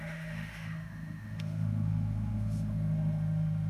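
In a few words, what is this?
RC excavator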